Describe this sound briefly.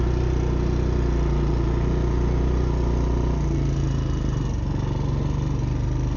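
ATV engine running steadily under way, its pitch drifting up and down with the throttle.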